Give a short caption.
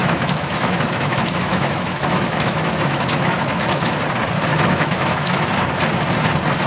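Rain pattering steadily on a car's windshield and roof, heard from inside the car.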